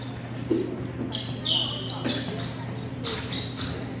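Several short, high squeaks of court shoes on a squash court floor, with a few light knocks in between.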